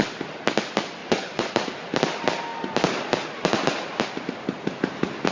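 Aerial fireworks going off in a rapid, irregular series of sharp bangs, about four or five a second.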